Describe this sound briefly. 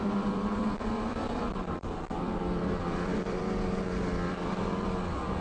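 Ski-Doo MXZ 600 E-TEC two-stroke snowmobile engine running steadily under throttle while riding.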